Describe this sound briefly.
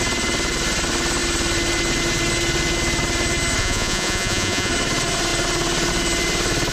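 Ultrasport 496 light helicopter running close by, its engine and main rotor holding a steady speed with no clear rise or fall.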